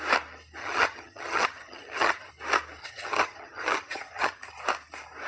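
Crunchy refrozen ice being chewed in big mouthfuls, with a crisp crunch about twice a second.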